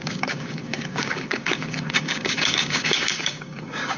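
Fingers picking and pulling at a small cardboard battery box, making a run of quick crackling clicks that are loudest about three seconds in and stop soon after.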